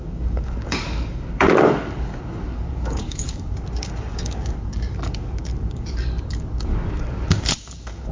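Hand tools clicking and clattering while a crimping tool is worked onto a wire's butt connector to fit an inline fuse holder: a loud clatter about one and a half seconds in, a few light clicks, and a sharp double click near the end.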